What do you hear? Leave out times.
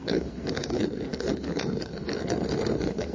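Toyota Tacoma driving on a dirt road.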